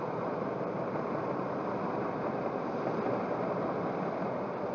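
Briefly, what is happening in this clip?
Steady road noise inside a car cruising at about 80 km/h, picked up by a dashcam's microphone.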